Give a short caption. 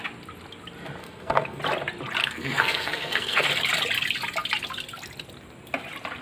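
Water splashing and sloshing as a plastic scoop is worked by hand through a bucket of water holding catfish. There are a few short splashes.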